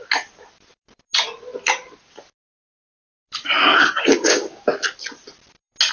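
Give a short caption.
Close-miked eating sounds: wet chewing and lip smacks of a mouthful of fufu and soup, in clusters of sharp sticky clicks with short pauses between them.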